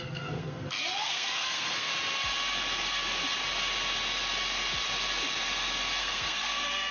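Electric angle grinder spinning up about half a second in, then running at a steady high whine while its disc grinds a steel bicycle chain link.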